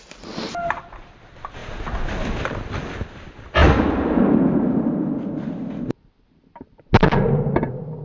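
Two shotgun shots fired at flushed woodcock. The first comes about four seconds in and rings out for about two seconds; the second, louder one comes about seven seconds in, after a short quiet gap.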